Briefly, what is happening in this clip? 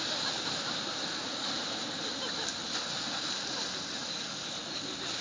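Sea surf washing onto the beach: a steady rushing wash of breaking waves.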